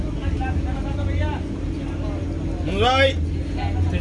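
Steady low rumble and hum inside a Vande Bharat Express coach as it rolls slowly past a crowded platform, with voices from the crowd. A single loud rising shout comes about three seconds in.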